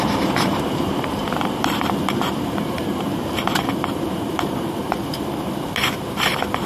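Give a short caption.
Jet airliner heard from inside the cabin during its takeoff run.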